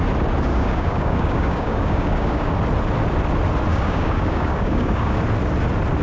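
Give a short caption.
Steady road and wind noise from a moving vehicle, with a faint engine hum holding a near-steady pitch.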